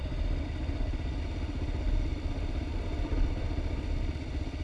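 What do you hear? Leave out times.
Off-road motorcycle and sport quad engines idling steadily.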